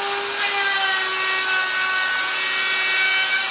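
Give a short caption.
Compact router running at full speed with a bearing-guided round-over bit, cutting a radius along the edge of a high-density polyethylene board. A steady high whine whose pitch sags a little now and then as the bit takes the cut.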